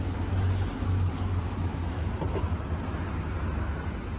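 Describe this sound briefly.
A steady low engine rumble from the Mahindra Bolero Neo SUV idling, with road traffic behind it.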